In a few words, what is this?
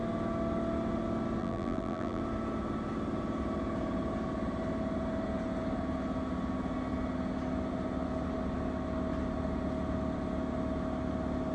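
locomotive compressor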